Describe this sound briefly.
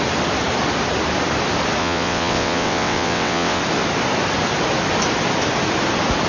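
Floodwater of a rain-swollen river rushing through muddy rapids below a bridge: a steady, unbroken rush.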